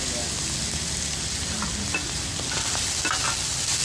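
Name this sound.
frying pan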